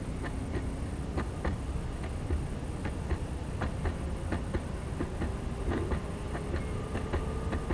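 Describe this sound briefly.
Electric skateboard rolling over pavement: faint, irregular ticks and clicks from the wheels and deck.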